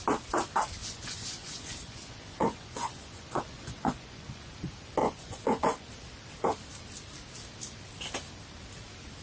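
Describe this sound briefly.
A metal spoon clinking and scraping against a stainless steel bowl as rice is mixed, in scattered light clicks, several in quick pairs, with quiet stretches between.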